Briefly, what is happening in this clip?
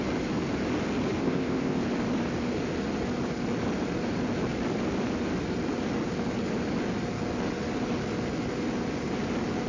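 Yamaha FZR600R's inline-four engine running at road speed, with wind noise.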